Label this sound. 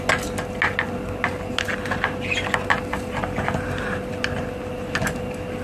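birdcage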